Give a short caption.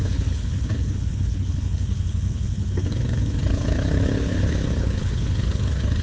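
ATV engines running with a steady low drone.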